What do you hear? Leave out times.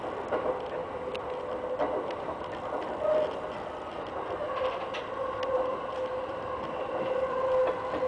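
E217 series electric train running, heard from the driver's cab: wheels clicking over rail joints, with a steady whine.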